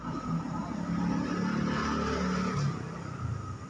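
A motor vehicle engine running nearby, louder for the first three seconds and then dropping away.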